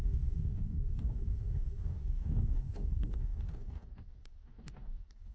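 Heavy low rumble of air buffeting and handling noise on a high-altitude balloon payload's onboard camera microphone, with a faint steady hum. From about halfway through, scattered sharp ticks and clicks from the payload casing come in as the rumble fades, then the sound cuts off abruptly.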